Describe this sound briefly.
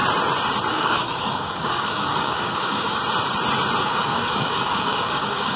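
Brazing torch flame hissing steadily while heating a joint in copper refrigerant tubing.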